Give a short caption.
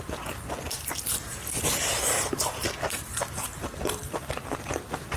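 Close-miked biting and chewing of spicy skewered sausage.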